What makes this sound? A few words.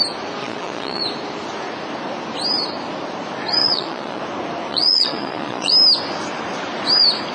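animal call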